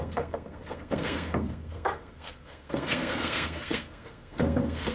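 Plywood sled pushed and pulled across a bandsaw table: wood sliding and rubbing in several strokes, with a few light knocks.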